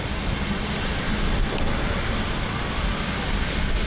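Steam locomotive (1912-built Canadian National 2141) standing idle, giving a steady rumble and hiss, with one sharp click a little under two seconds in.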